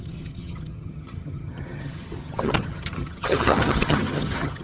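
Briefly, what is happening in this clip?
Water splashing and sloshing beside a plastic kayak as a hooked bass is fought up close, in several bursts.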